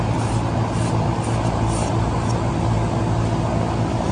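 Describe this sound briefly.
A steady low mechanical hum with an even, unchanging pitch.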